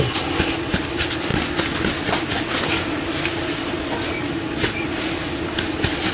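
Stovepipe being worked into a freshly mortared opening in a brick chimney: faint scrapes and small knocks, over a steady low hum.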